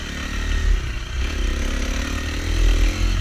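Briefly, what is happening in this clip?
Off-road dirt bike engine being ridden hard, revving up and dropping back over and over.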